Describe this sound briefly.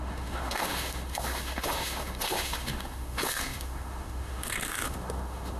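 A hooked yellow jack splashing at the surface and thrashing as it is swung out of the water onto the kayak: a string of short splashes.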